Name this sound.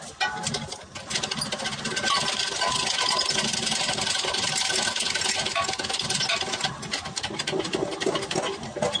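hydraulic press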